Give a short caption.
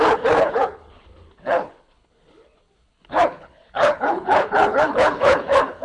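Sarplaninac guard dogs barking in rapid, repeated barks.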